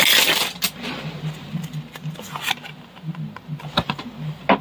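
Pokémon trading cards handled in the hands: a brief sliding rustle of cards at the start, then soft scattered clicks and ticks of card edges, with two sharper clicks near the end.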